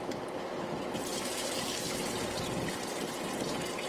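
Engine coolant pouring out of the disconnected lower radiator hose and splashing into a drain pan, the flow getting louder about a second in.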